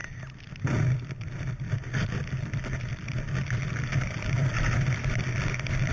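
Skis swishing through deep powder snow, heard from the skier's own helmet, with wind rushing over the microphone. The swishing comes in uneven surges, with a loud one about half a second in.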